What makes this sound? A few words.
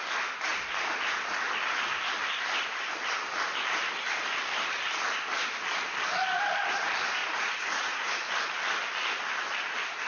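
applause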